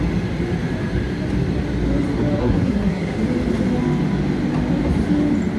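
Go-kart motors running on a track, a steady hum with several tones that rise and fall in pitch as the karts speed up and slow down.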